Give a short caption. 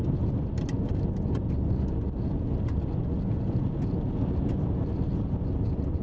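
Vehicle driving on a gravel road: a steady low rumble of engine and tyres on gravel.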